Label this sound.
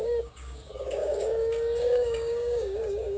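dove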